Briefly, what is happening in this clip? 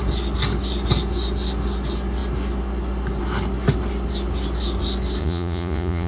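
A 440C steel knife blade being stroked back and forth across a wet fine-grit (4000) water stone, a run of repeated soft scraping strokes as the convex edge is refined on the last stone before stropping. A steady low hum runs underneath.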